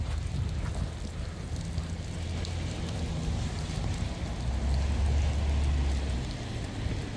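Heavy rain falling steadily, with wind rumbling on the microphone; the sound drops abruptly near the end.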